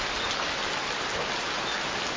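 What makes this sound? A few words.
rain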